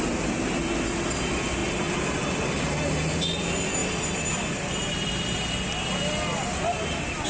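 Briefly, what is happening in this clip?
Busy street noise: traffic and people's voices and calls, at a steady level throughout.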